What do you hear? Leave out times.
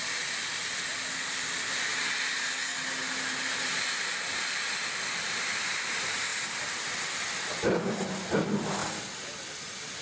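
LMS Class 5 4-6-0 steam locomotive starting away with its cylinder drain cocks open: a loud, steady hiss of steam.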